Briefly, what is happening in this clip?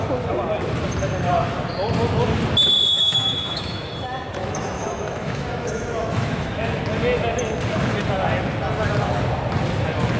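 A basketball bouncing on a hardwood gym floor, with players' voices echoing around the hall and short squeaks of sneakers.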